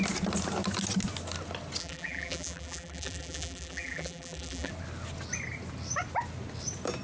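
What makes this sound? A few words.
bird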